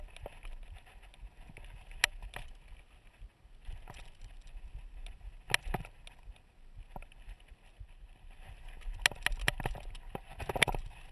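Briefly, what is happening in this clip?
Mountain bike rolling down a rocky gravel singletrack: tyres crunching over loose stones, with irregular sharp clatters and knocks as the bike jolts over rocks.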